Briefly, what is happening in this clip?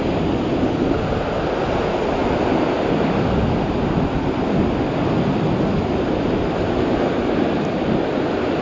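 Ocean surf breaking and washing over a rock ledge, a steady rushing without let-up, with wind noise on the microphone.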